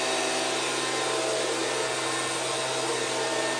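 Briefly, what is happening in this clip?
Stihl BG 86C two-stroke handheld leaf blower running steadily, its engine and fan giving a loud, even blowing hum that swells slightly now and then.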